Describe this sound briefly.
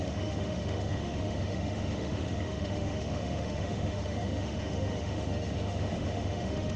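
Mercedes-Benz OM407 straight-six diesel of a 1985 Mercedes-Benz O305 city bus running steadily, heard from inside the bus, with a deep hum and no change in pitch.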